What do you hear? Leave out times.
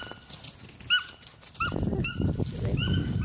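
A dog yipping during a chase.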